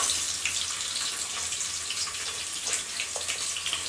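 Sliced onions sizzling in hot oil in a pressure cooker as more handfuls are dropped in: a steady hiss with scattered small crackles.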